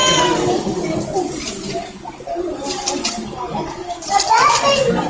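A young child's high-pitched voice calling out and falling in pitch at the start, then quiet voices in the background with a few brief clicks.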